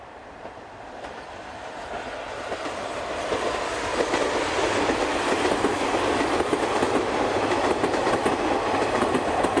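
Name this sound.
diesel train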